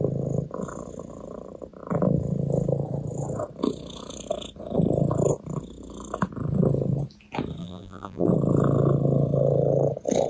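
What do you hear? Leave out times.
Orange tabby cat purring steadily while being stroked.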